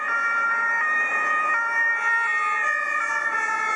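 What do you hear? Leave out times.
Two-tone sirens of several German fire engines sounding at once and out of step, each stepping back and forth between a high and a low tone, over the noise of traffic and the trucks' engines as the convoy approaches.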